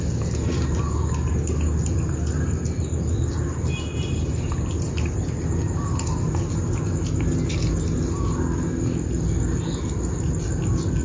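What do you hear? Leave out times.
A cat licking lickable treat paste from a squeeze tube, small wet licking clicks, over a steady low background rumble and a steady high-pitched whine.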